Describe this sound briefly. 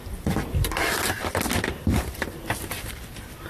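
Scattered handling clicks and knocks as a small fan heater's cord and two-prong plug are moved and pushed into a wall outlet.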